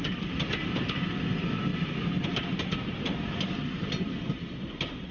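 A steam-hauled train rolling past: a steady rumble of wheels on the rails with many sharp, irregular clicks and knocks, fading over the last couple of seconds as it moves away.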